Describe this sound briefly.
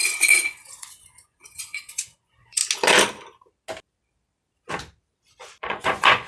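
Art supplies being handled.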